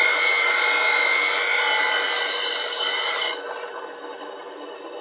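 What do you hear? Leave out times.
Bowl gouge being ground on a bench grinder wheel: a steady hiss of steel against the wheel over the grinder's hum.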